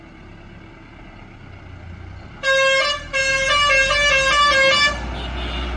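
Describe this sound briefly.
Road traffic passing.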